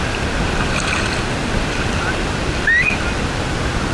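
Shallow sea water lapping and washing around a camera held at the water's surface, a steady wash. A short, high rising call sounds about three seconds in, over faint distant beach voices.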